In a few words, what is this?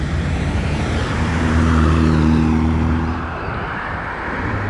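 car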